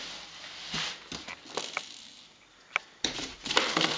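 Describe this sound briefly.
A cat scrabbling and clawing about inside a cardboard box.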